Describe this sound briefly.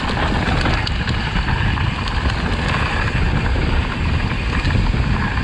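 Mountain bike riding down a rocky dirt trail: tyres rumbling over dirt and stones, with the bike rattling and knocking over the bumps.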